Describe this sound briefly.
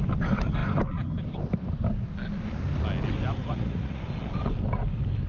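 Wind from the paraglider's flight buffeting the camera microphone.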